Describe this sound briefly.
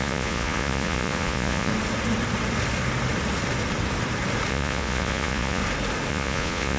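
Plaza fountain with several water jets splashing steadily into its stone basin, an even rush of falling water.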